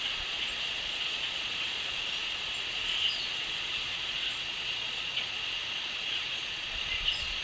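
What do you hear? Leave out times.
Crickets trilling steadily in one high, even band, with short bird chirps scattered over it now and then.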